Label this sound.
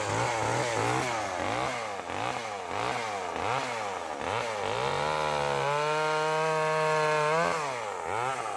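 chainsaw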